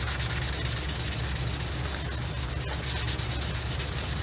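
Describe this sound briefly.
Wedge of foam stamping sponge rubbed quickly over cardstock in faint, even strokes, blending ink onto the paper.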